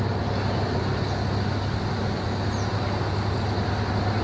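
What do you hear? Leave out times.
Outdoor ambience.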